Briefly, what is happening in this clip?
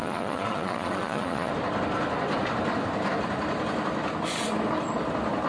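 Tram of the Opicina tramway running along its track: a steady rumble of wheels and running gear with rail clatter.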